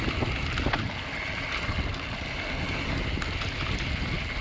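Wind buffeting a GoPro microphone during a mountain bike descent on a dirt singletrack, a steady low rumble with scattered clicks and rattles from the bike and tyres over the bumpy trail.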